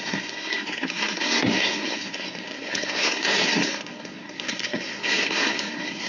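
Plastic protective seat covers crinkling and rustling as someone shifts about in a car's rear seat, with a sharp knock a little under one and a half seconds in.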